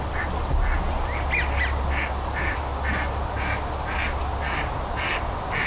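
A duck quacking in a steady series, about two calls a second, growing louder toward the end.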